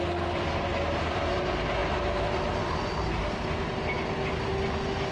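A street tram rolling past on its rails, its wheels and motors running with a steady hum, mixed with cars driving close by. The sound cuts off suddenly at the end.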